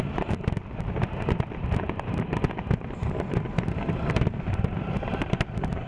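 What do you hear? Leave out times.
Fireworks finale barrage: a continuous rapid run of aerial shell bursts and crackling bangs packed so closely they merge, over a heavy low rumble.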